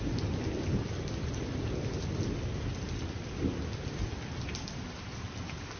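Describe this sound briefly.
Heavy rain falling steadily.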